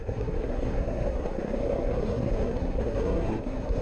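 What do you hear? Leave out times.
Honda Africa Twin 1100's parallel-twin engine running under way, with road and wind noise.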